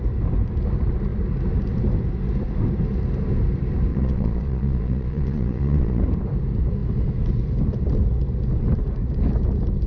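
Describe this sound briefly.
Steady wind buffeting on a bike-mounted camera's microphone while riding at racing speed, about 22–26 mph, mixed with road noise.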